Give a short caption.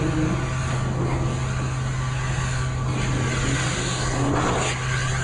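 Carpet-cleaning extraction machine's vacuum motor running steadily: a constant hum under an even rush of air drawn through the hose and wand.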